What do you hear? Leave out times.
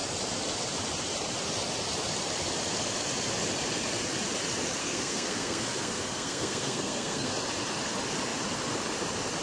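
Water of a small waterfall falling and splashing, an even, unbroken rush of noise.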